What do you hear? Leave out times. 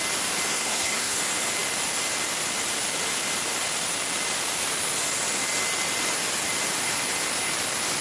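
Garrett GTCP85 auxiliary power unit, a small gas turbine, running steadily at speed and driving its alternator: a continuous rush of air with a steady high whine.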